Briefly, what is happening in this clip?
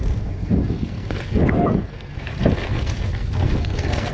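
Mountain bike being ridden over a rough dirt trail: heavy wind buffeting on the microphone, with frequent short knocks and rattles from the bike over bumps.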